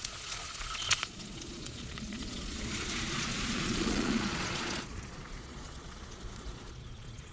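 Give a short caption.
Chopped onion frying in oil in a pan, sizzling steadily while it is stirred.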